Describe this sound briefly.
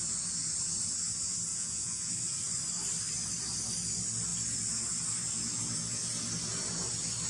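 Steady, high-pitched chorus of insects droning without a break in the surrounding forest.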